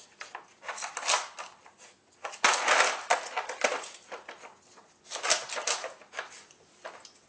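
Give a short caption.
Plastic Dog Twister puzzle feeder being pawed and nosed by a puppy on a tile floor: irregular clicking, clattering and scraping of hard plastic as its sliding chambers are pushed.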